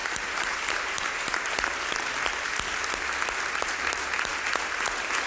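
Audience applauding, a dense patter of many hands, with a run of louder, sharper claps close to the microphone at about three a second.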